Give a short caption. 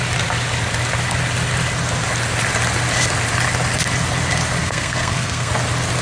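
Steady rain pattering on the forest leaves.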